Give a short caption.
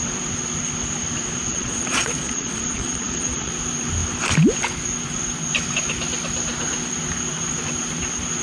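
Insects, cricket-like, keeping up a steady high-pitched drone, with a few faint sharp clicks.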